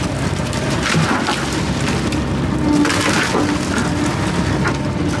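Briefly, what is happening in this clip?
Doosan excavator's diesel engine running steadily, heard from inside the cab, with the bucket cracking and knocking as it works through brush and debris in a wet ditch.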